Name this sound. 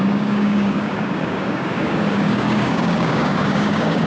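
car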